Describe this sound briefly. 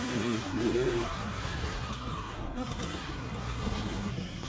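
1999 Honda CR250R's 250 cc two-stroke single-cylinder engine under hard riding, revving up in repeated rising pulls and easing off in between, over wind noise on the helmet microphone.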